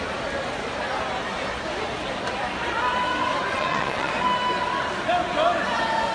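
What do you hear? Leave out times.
Spectators at a swim race yelling and cheering the swimmers on, several long held shouts over a steady crowd noise.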